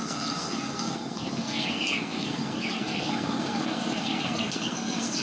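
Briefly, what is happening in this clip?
Many small birds chirping and twittering, short calls overlapping all the way through, over a steady low hum.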